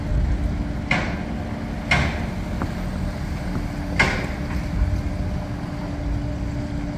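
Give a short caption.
Docked car ferry and vehicles at its steel loading ramp.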